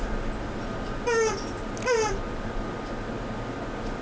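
A dog whining twice in short, faint, high squeaks, each falling in pitch, about a second apart. It is a restless dog that its owner says needs a walk.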